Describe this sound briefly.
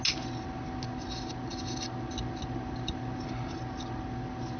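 A few sharp plastic clicks and taps as a small black blower fan is handled and pressed against a plastic fitting.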